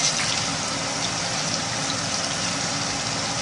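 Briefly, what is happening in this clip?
Chicken skins deep-frying in oil: a steady sizzle with scattered sharp crackles and pops.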